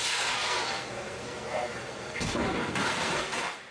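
A small lightning-triggering rocket launching with a rushing whoosh. About two and a half seconds in comes a louder, deeper crack and rumble of thunder from the lightning it brings down the trailing wire.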